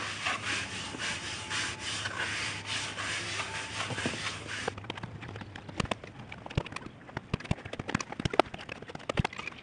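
Hand plastering of a brick wall with a trowel and cement mortar. A rough, gritty scraping runs for about five seconds. Then comes a run of sharp, uneven taps and slaps as mortar is thrown onto the bare bricks and worked in.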